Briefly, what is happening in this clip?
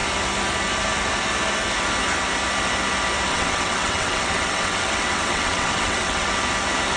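Roomba robot vacuum running, heard from a phone riding on top of it.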